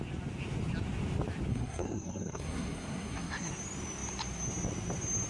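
Vehicle engines running and road traffic, a steady low rumble, with voices in the background. A thin high-pitched whine comes in a little past halfway and holds.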